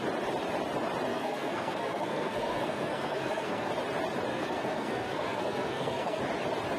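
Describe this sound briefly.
Passenger coaches of an express train rushing past at about 130 km/h: a loud, steady rush of wheels on rail that does not let up.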